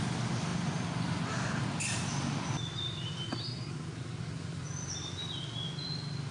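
Small birds chirping, a run of short high whistled notes starting about two and a half seconds in, over a steady low hum. A brief sharp rustle or snap comes about one and a half seconds in.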